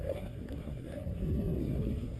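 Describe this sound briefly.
Wind rumbling on the microphone of a camera carried by a cross-country skier gliding along a snowy trail, with the noise of skis sliding on snow and a few faint clicks.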